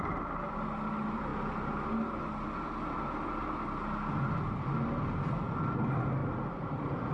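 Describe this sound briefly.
Kubota M6060 tractor's diesel engine running steadily as the tractor drives along the road, its pitch shifting a little with the throttle.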